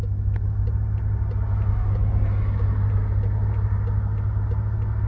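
BMW M5 F10's twin-turbo V8 running steadily at low revs, an even deep drone heard from inside the cabin, as the car sits waiting for a launch-control start.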